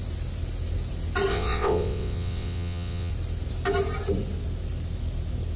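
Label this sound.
tongs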